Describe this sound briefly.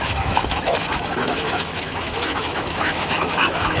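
Boxer dogs tussling over a stick: dog breathing and small vocal noises with paws scuffing on dirt, and no barking.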